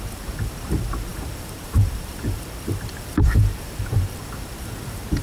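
Scattered low thumps and knocks on a bass boat's deck and hull, picked up by a camera mounted on the deck, the loudest a sharp knock about three and a half seconds in.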